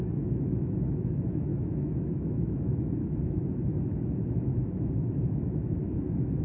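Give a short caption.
Steady low rumble of a Boeing 737 airliner in flight, heard inside the passenger cabin: jet engines and rushing airflow at an even, unchanging level.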